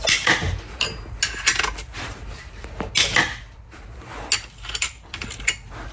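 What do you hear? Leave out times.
Spanner clinking against metal while undoing the torque rod's 14 mm rear bolts.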